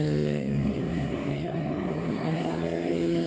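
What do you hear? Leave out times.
Small motorcycle engine heard from the bike carrying the camera, its pitch climbing under acceleration and falling back off the throttle, over and over.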